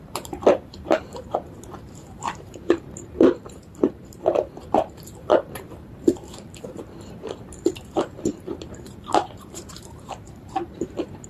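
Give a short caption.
Close-miked biting and chewing of baked clay discs (edible clay, 'Punjab ki mitti'): a steady, irregular run of sharp crunches, with a few louder bites among them.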